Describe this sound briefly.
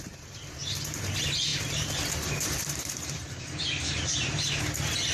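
A flock of cockatiels chirping and chattering, with wings flapping now and then, in a continuous busy din.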